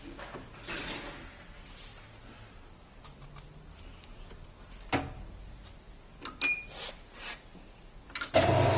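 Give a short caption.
450EP electric guillotine paper cutter going through a cut: after some paper handling and clicks.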